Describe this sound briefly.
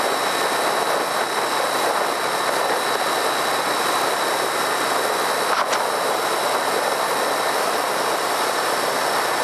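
1982 Yamaha XJ650's air-cooled inline-four engine running at road speed under heavy wind rush.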